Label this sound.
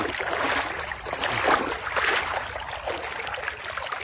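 water splashing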